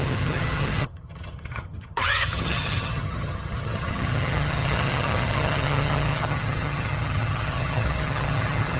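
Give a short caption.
GY6 150cc four-stroke single-cylinder scooter engine running while the scooter is ridden.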